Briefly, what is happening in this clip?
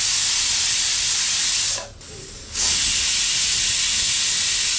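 Stovetop pressure cooker at full pressure, steam hissing loudly out past the weight on its lid. It comes in three long bursts.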